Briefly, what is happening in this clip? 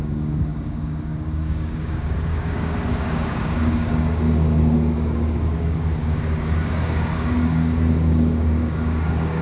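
Class 168 Clubman diesel multiple unit drawing in along the platform: its underfloor diesel engines drone steadily and grow louder as it approaches.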